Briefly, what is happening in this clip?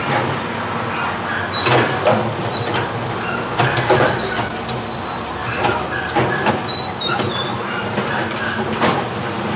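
Mack automated side-loader garbage truck running while its arm lifts and empties two plastic wheeled carts, with repeated sharp bangs and knocks as the carts are shaken into the hopper and set back down.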